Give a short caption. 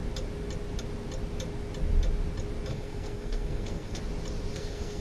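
Quarter-chiming mechanical clock movement ticking steadily with an even beat, its escapement running again after being revived.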